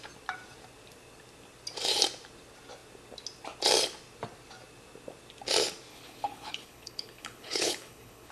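Slurping sips of ramen broth from a wooden spoon, five short slurps about two seconds apart, with a few faint clicks of the spoon between them.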